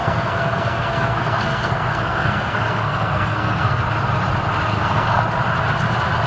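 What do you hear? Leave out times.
Claas Jaguar forage harvester running and chopping maize, a steady machine whine over the rush of chopped crop, with the tractor pulling the trailer alongside.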